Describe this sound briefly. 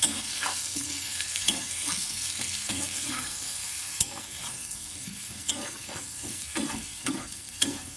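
Jackfruit pieces with onion and chilies sizzling in oil in a metal wok, with a spatula stirring and scraping and knocking against the pan.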